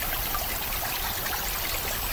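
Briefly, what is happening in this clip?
Running water trickling steadily.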